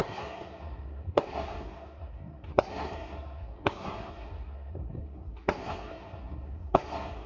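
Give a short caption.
Fireworks exploding overhead.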